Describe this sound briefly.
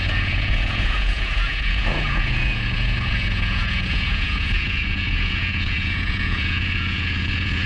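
Wind buffeting the helmet camera's microphone on a moving Harley-Davidson, with the motorcycle's V-twin engine running underneath as a steady low rumble.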